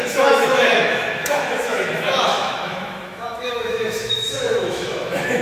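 Players' voices talking in a sports hall, with a couple of brief sharp taps early on.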